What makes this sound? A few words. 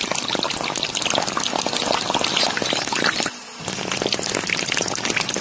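pouring water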